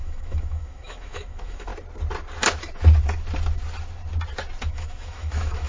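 A trading-card box and its folded paper insert handled close to the microphone: paper and cardboard rustling and scraping, with a few sharp clicks, the loudest about two and a half seconds in, over low bumps from the table.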